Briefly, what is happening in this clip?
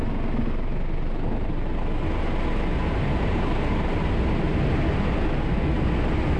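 Wind and tyre noise inside the cabin of a 2018 Tesla Model 3 Performance accelerating flat out past 120 mph.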